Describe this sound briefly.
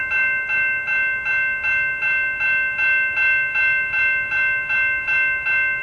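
Railroad level-crossing bell ringing in steady, rapid, even strokes as a freight train approaches.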